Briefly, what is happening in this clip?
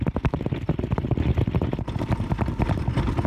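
Cloth rubbing and scraping right against the phone's microphone.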